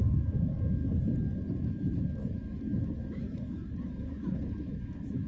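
Cabin noise inside an Airbus A320 climbing after takeoff: a steady low rumble of the jet engines and airflow, easing slightly in level.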